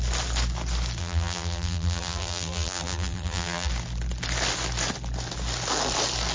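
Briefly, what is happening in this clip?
Clear plastic garment bags crinkling and rustling almost without pause as packaged clothes are handled and unwrapped, with many small sharp crackles. A steady low hum runs underneath.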